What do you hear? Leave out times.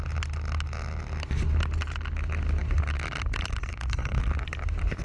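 Bass boat under way with its Mercury OptiMax 150 outboard running, nearly buried under heavy wind rumble and buffeting on the console-mounted microphone.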